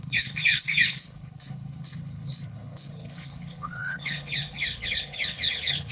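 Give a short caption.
Indian ringneck parakeet chirping: a few short rising calls.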